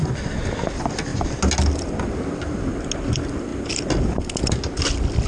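Scattered light clicks and a few dull knocks of fishing tackle being handled on a fibreglass boat, with a low steady background hiss.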